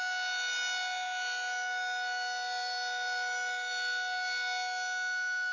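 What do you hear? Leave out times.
Federal Signal 2001 rotating electromechanical tornado siren sounding a steady alert tone during its monthly test, holding one pitch without wailing up or down as the horn turns.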